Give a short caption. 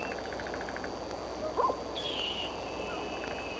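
Bald eagle calls over a steady outdoor hiss: scattered short, sharp call notes.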